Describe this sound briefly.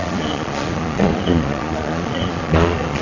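Close-up eating sounds, a few short mouth smacks and clicks as rice and okra are eaten by hand from a steel plate, over a steady background hum and hiss.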